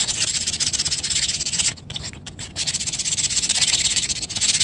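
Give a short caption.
Walnut butter knife blade being hand-sanded with a folded sheet of sandpaper.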